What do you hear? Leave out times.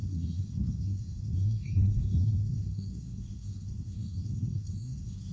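Outdoor ambience.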